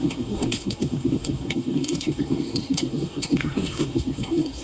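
Irregular metallic clicks and clinks of a ratchet wrench and socket being worked on a bolt in an engine bay, with one sharper clink about three seconds in, over a steady low background noise.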